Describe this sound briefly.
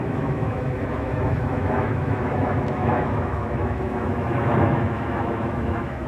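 Ice cream truck driving slowly away, its engine running steadily with a low rumble, and a faint chiming tune playing over it.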